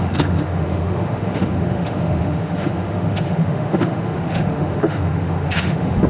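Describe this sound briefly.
Scattered light taps and clicks as slices of cooked sweet potato are set down on a woven bamboo basket.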